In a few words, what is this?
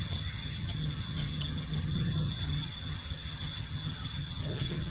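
hoe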